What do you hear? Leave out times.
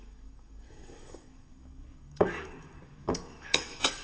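Metal spoon clinking against a bowl of borscht while eating.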